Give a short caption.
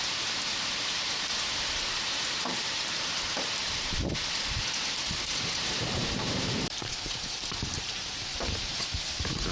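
Steady rain in a thunderstorm.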